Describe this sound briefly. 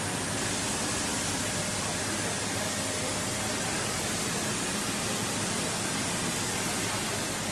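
Steady, loud hiss of steam escaping from a Nilgiri Mountain Railway steam locomotive standing at the coaches.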